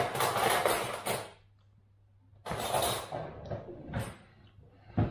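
A kitchen cutlery drawer being rummaged: cutlery rattling and clattering for about a second and a half as a spoon is picked out, then a second shorter burst of drawer and cutlery noise about two and a half seconds in, followed by a few lighter knocks.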